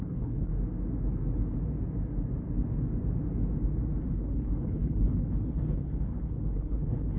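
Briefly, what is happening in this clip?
Steady low rumble of a car driving, heard from inside the cabin: tyre and engine noise on an asphalt road.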